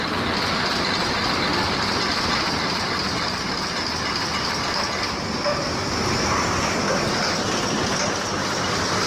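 Brush tufting machine running, a fast, steady mechanical clatter of rapid strokes over a steady high whine.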